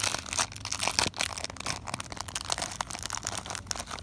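A plastic packet of sequins crinkling as it is handled and the sequins are shaken out, a rapid run of small crackles.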